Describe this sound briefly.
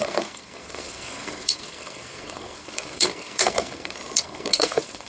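Two metal-wheeled Beyblade spinning tops, Storm Pegasus 105RF and Lightning L-Drago 100HF, spinning in a plastic stadium.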